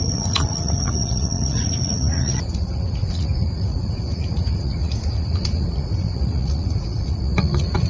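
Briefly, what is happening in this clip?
Steady high-pitched insect drone.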